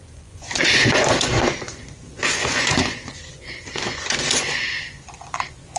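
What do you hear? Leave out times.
Irregular clicks and short rustles from a computer mouse being picked up and handled close to the microphone.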